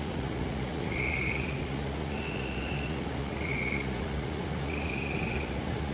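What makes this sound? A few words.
frogs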